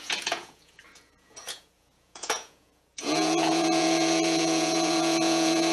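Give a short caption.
A few knocks and rustles of handling.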